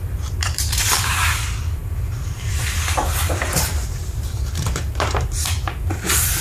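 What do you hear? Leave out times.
Pages of a paperback picture book being handled and turned by hand: soft rustles and swishes of paper coming and going, with a few sharp page flicks.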